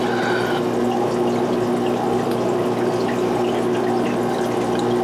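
Aquarium filter running: steady trickling and splashing of water, with a low constant hum beneath it.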